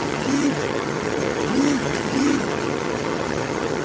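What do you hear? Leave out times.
Pakwan dough rounds sizzling in hot frying oil: a steady hiss.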